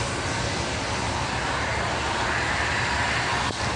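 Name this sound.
traffic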